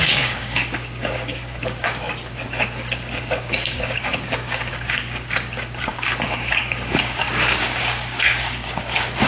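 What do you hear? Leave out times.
Close-miked eating of sauce-drenched seafood boil: chewing and wet mouth clicks, mixed with sticky squelches as butter-sauced crab and lobster meat is handled. A steady low hum runs underneath.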